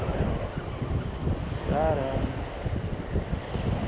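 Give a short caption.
Wind buffeting the microphone over the steady wash of small waves breaking onto a sandy beach.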